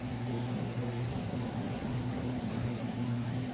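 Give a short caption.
Steady low hum of an electric motor running at an unchanging pitch, with no distinct knocks or clicks.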